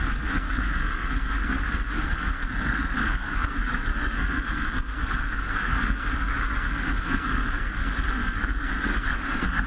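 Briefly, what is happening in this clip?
Steady rush of wind and road noise on a camera carried on a moving bike, loud and unchanging throughout.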